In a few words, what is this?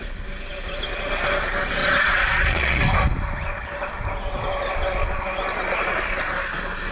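RC motorcycle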